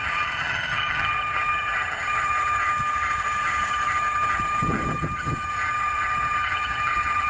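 Handheld RF electrosmog meter (50 MHz–3.5 GHz) in audible mode, giving a steady buzzing hiss with high whining tones: pulsed microwave signals from nearby cell-tower antennas made audible. A short low rumble comes about four and a half seconds in.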